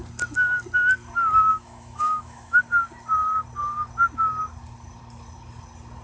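A person whistling a short run of about a dozen clear notes that wander up and down and drift slightly lower in pitch, stopping about four and a half seconds in. A few soft clicks of handling or steps sound along with it.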